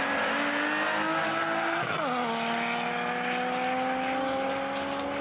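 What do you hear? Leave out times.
Two Volkswagen Golf Mk2s launching off a drag-strip start line and accelerating hard. Engine pitch climbs quickly from the launch.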